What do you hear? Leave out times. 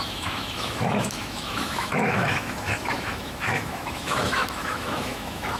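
Standard poodles play-fighting, making short dog noises that come in irregular bursts, several of them louder than the rest.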